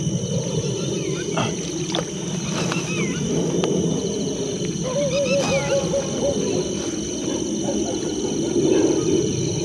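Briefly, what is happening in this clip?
Outdoor chorus of insects trilling on steady high pitches, with frogs giving short calls now and then.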